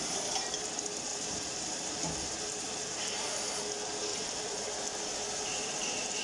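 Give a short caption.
Circular cold saw blade cutting slowly through a thick metal tube under flowing coolant: a steady hiss with a steady hum underneath.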